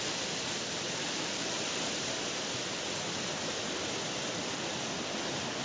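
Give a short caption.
Fast mountain river rushing over boulders and rapids: a loud, steady rush of white water.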